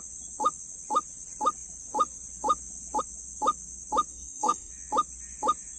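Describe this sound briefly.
White-breasted waterhen calls.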